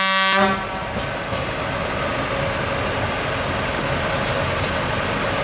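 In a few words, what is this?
train whistle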